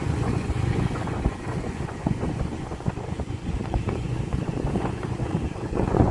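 Rumble of a moving vehicle with wind buffeting the microphone in uneven gusts.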